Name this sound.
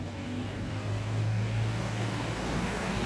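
vehicle engine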